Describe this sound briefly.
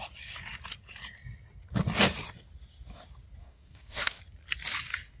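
A baby macaque biting and chewing a ripe mango: irregular bites and chews.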